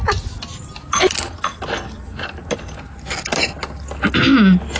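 A small metal spoon clinking and scraping against miniature steel cooking pots, in a few scattered light clinks.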